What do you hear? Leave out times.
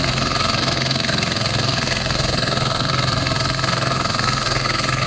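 The small engine of a walk-behind farm machine running steadily, its pitch wavering slightly up and down.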